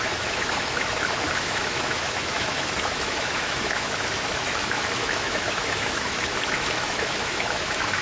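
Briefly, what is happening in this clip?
Waterfall: a steady, even rush of falling and splashing water.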